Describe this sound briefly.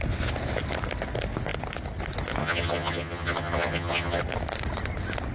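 Sulphur-crested cockatoos cracking sunflower seeds and rummaging with their beaks through a tub of seed mix close by: a dense, continuous crackle of small clicks and husk crunches.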